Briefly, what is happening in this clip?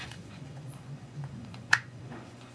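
Plastic outrigger hinge being worked onto a ski goggle frame by hand: scratchy handling.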